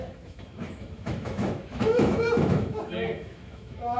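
Foam-padded swords and shields thudding against each other in a close sparring clash, with short shouts and calls from the fighters. A cluster of dull strikes about two seconds in is the loudest part.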